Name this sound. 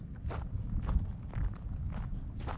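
footsteps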